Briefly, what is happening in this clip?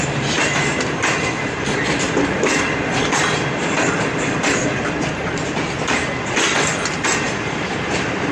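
Pakistan Railways passenger coaches rolling slowly past, their wheels clicking and clacking over the rail joints in a running series of knocks over a low rumble.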